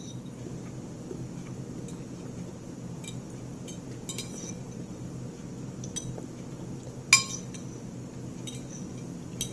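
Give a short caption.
A metal spoon clinks and scrapes against a ceramic bowl in scattered light taps.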